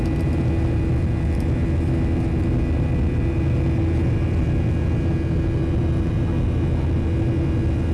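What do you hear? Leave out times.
Steady cabin noise of a Boeing jet airliner in flight, heard from inside the passenger cabin: an unbroken jet-engine and airflow drone with a few held hum tones running through it.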